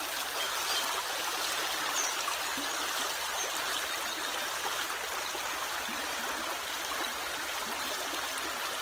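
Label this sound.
creek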